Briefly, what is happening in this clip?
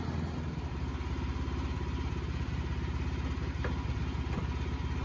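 Engine of a small Wood-Mizer LX25 band sawmill running steadily while its band blade saws through a cant.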